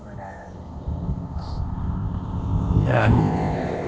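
A vehicle passing on a road. Its rumble swells to a peak about three seconds in and then starts to fade.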